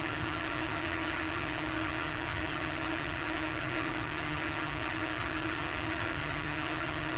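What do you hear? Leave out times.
Steady room tone: an even hiss with a constant low hum and a faint steady tone, unchanging throughout.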